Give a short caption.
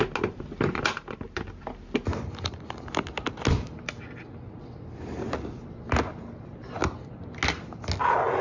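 Chopsticks, a lunch box and its lid and utensils knocking, clicking and scraping as food is packed and the box is handled, in scattered sharp taps with short stretches of rustling between.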